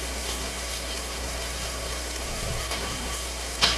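Low, steady electrical mains hum with no speech over it, and a brief faint click near the end.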